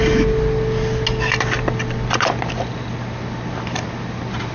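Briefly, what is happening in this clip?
Small metallic clicks and taps from handling the metal body of a Nikon F camera, its back and bottom-plate lock key being worked.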